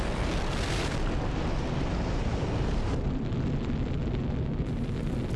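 Saturn V rocket launching: a loud, continuous deep roar from its first-stage engines at liftoff, growing duller about three and a half seconds in.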